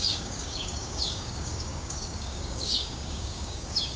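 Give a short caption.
Birds chirping: short, sharp chirps in scattered clusters over a steady low rumble.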